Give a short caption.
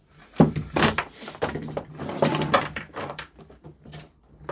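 Hand tools knocking and clattering on a wooden workbench as a pair of bolt croppers is picked up and handled.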